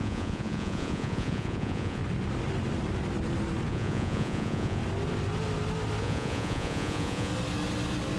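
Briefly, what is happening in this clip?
Onboard sound of a dirt super late model's V8 racing engine at full race pace, heard from inside the cockpit.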